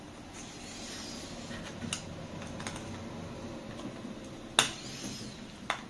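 Small pliers clicking against a small wooden block as they are worked at it: five or so sharp, isolated clicks over a low room hum, the loudest about four and a half seconds in.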